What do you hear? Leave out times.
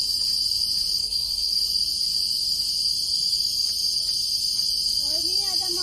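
A steady, high-pitched chorus of tropical forest insects that runs without a break, with faint voices heard now and then.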